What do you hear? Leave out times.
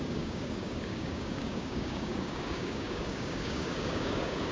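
Mountain stream water rushing past over rocks.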